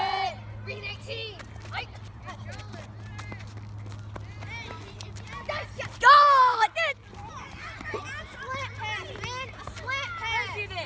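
Several young people talking and calling out, with one loud shout about six and a half seconds in, over a steady low hum.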